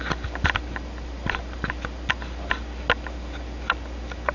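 Scattered faint clicks and taps, about eight of them, over a steady low hum. One click about four seconds in is much louder than the rest.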